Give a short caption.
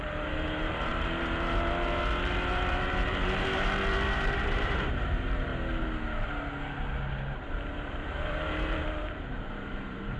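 V8 engine of a NASCAR-style race truck heard from inside the cockpit. It climbs in pitch as it accelerates down each straight.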